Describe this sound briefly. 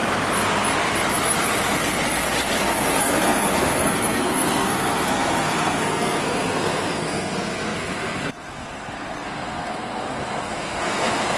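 Heavy diesel semi-trucks driving past on a highway, engines and tyres loud. A Mercedes-Benz Actros with double dump trailers runs first.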